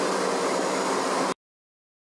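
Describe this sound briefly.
Steady din of factory machinery and ventilation on a laminating production floor: a continuous noisy hum with a few faint steady tones.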